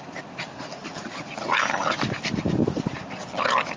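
A Pembroke Welsh corgi and a Staffordshire bull terrier puppy play-wrestling and growling. Two loud vocal outbursts come about two seconds in and near the end, with a lower growl between them.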